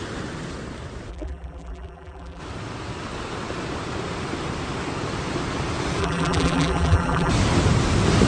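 Ocean surf breaking and washing over rocks: a steady rushing noise that grows louder over the last few seconds.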